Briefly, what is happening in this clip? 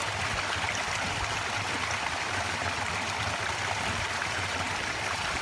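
Flowing stream water, a steady rushing hiss that cuts abruptly louder and quieter a few times.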